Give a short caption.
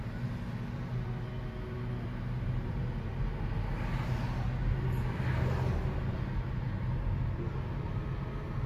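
Car engine and tyre rumble heard from inside the cabin while driving, a steady low drone with the engine note rising and falling as the car speeds up and slows.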